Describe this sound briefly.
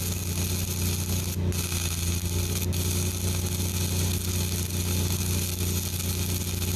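Self-shielded flux-cored arc welding with Lincoln Innershield NR-305 5/64-inch wire at about 28.8 volts.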